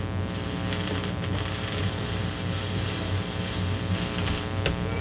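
Steady electrical hum under soldering a stained glass seam, with a faint hiss and a few soft ticks and crackles as the soldering iron melts solder and flux into the bead.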